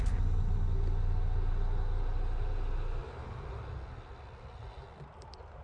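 Wind rumbling on a helmet- or bike-mounted action camera's microphone as a bicycle rides along a road. It drops suddenly to a much quieter hiss about three seconds in, with a few faint ticks near the end.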